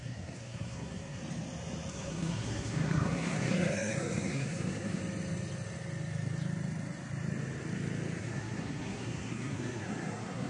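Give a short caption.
Road traffic.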